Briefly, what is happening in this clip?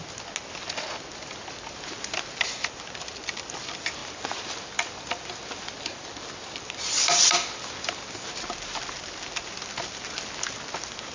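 Zipper of a camera backpack being zipped.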